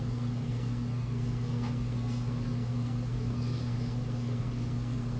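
Steady low hum with a faint hiss: room background tone, unchanging throughout.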